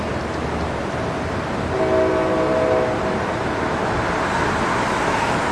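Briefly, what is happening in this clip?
CSX street-running freight locomotive approaching.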